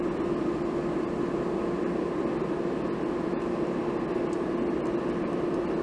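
Forge running steadily: a constant rushing noise with a steady hum underneath.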